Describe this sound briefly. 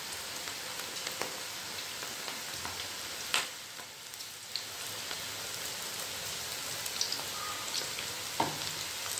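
Cabbage pakoras (gram-flour batter fritters) deep-frying in hot oil: a steady sizzle with frequent sharp crackles and pops.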